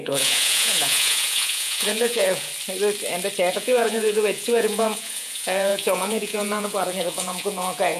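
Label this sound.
frying food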